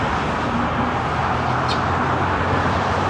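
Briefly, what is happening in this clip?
Steady outdoor street ambience: a low, even hum of traffic, with faint distant voices now and then.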